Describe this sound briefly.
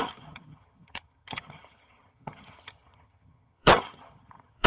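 Pistol and shotgun shots fired one at a time during a 3-gun stage.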